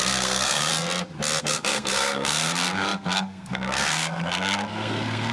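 A loud engine revving, its pitch stepping up and down, broken by several sudden brief cut-outs.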